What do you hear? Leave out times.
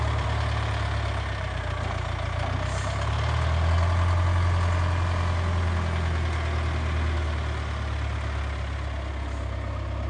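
Caterpillar 920 wheel loader's diesel engine running as the machine drives and manoeuvres.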